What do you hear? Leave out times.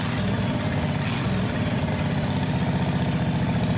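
Predator 670cc V-twin go-kart engine idling steadily.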